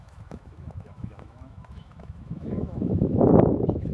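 A pony's hooves thudding on an arena's sand as it canters away, the beats faint and soft. A louder rushing noise builds over the last second or so.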